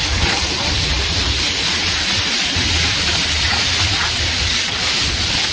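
Water from a garden-hose spray wand hissing steadily as it showers onto and washes a dirt-clogged air-conditioner condenser coil.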